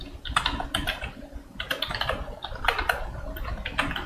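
Typing on a computer keyboard: a run of quick, uneven keystrokes.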